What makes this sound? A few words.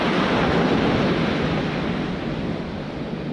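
waves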